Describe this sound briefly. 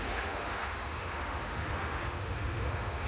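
Airbus A330 MRTT's twin Rolls-Royce Trent 772B turbofans at takeoff thrust on the takeoff roll.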